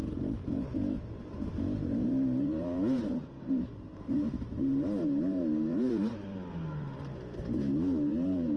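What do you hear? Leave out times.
Beta 300RR Race Edition's two-stroke single-cylinder engine, revving up and down again and again as the throttle is worked and eased, with a few short drops in level. Scattered knocks and clatter come from the bike over rough ground.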